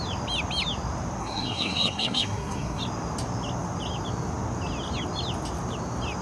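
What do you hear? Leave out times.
Chicks peeping.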